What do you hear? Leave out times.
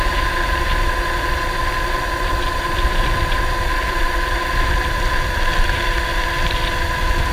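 Electric bike's motor whining steadily at cruising speed, with wind buffeting the microphone.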